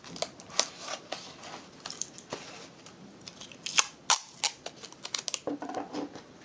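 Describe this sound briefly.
Clear sticky tape pulled off its roll and wrapped around the joint of cardboard toilet-paper tubes, with irregular crackles and clicks of tape and cardboard being handled.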